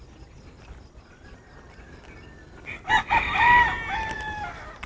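A rooster crowing once, starting about three seconds in: a few short notes running into a long held note, about two seconds in all.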